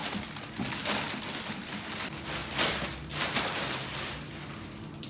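A thin clear plastic bag crinkling and rustling continuously as an air purifier is slid out of it and the wrapping is pulled off.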